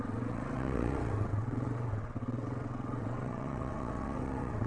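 Yamaha ATV engine running steadily as the quad is ridden through soft mud, picking up briefly about a second in.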